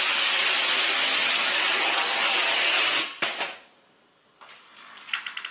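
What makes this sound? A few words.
drone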